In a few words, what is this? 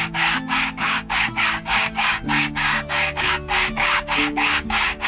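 hand sanding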